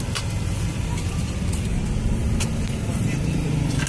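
Steady low rumble of road traffic, with a few sharp clicks of plastic cups and lids being handled.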